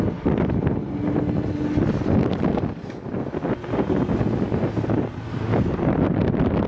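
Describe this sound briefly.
Wind gusting on the microphone over the engines of motorcycles passing along the road below, the noise swelling and dipping in waves.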